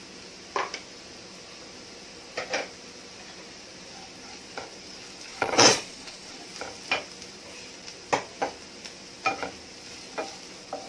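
Wooden spatula stirring sliced onions and spice powders in a non-stick frying pan, with irregular scraping and knocking strokes against the pan over a steady sizzle. The loudest stroke comes a little past the middle.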